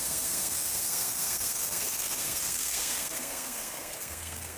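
River water rushing and churning through a small rapid around a kayak: a steady hiss of white water that swells a little about two and a half seconds in.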